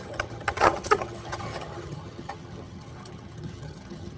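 Two Beyblade X spinning tops knocking against each other and the clear plastic Hasbro Xtreme Stadium: a quick cluster of sharp clicks about a second in, then a few lighter scattered ticks.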